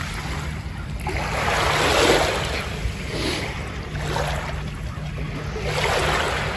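Small Lake Michigan waves lapping onto a sandy, pebbly shore, rising and falling every second or two over a steady low rumble.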